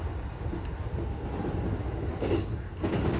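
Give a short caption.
Electric commuter train running on the line, heard from inside the front cab: a steady low rumble.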